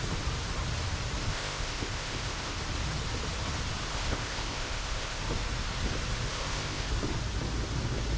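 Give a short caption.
Steady rush of man-made waterfalls spilling over artificial rockwork, an even hiss without breaks.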